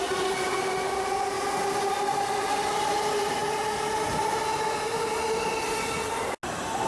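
E233-series electric train's motors whining as it pulls out of the station, several tones climbing slowly and steadily in pitch over the rumble of the cars. The sound breaks off suddenly near the end.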